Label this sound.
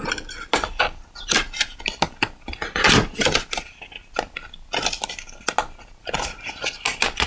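paper pages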